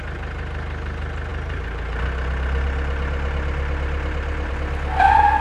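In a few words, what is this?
tractor engine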